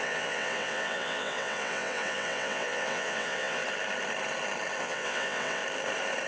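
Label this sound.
electric cultivator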